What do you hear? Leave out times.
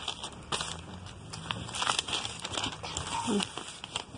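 Glossy paper catalog pages being handled and turned, giving soft, irregular paper rustles with a few light clicks.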